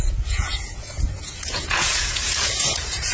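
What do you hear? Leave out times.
Hands handling food and kitchen things: rubbing and rustling, with several short hissing swishes.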